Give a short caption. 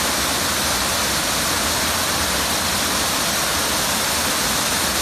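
Nabegataki waterfall, a wide curtain of water falling into its plunge pool, making a steady, unbroken rush.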